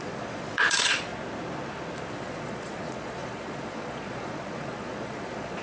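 The plastic screw cap of a Mod Podge glue jar clatters onto a laminate countertop once, about half a second in, with a brief rattle.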